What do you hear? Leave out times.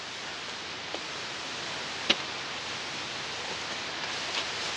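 Short wooden knocks and clicks of a painter's box and frame being handled.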